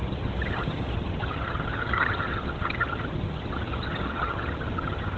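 Shallow river water sloshing around a person wading while hauling in a cast net, over a steady low rumble.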